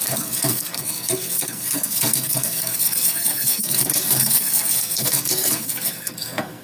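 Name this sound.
whisk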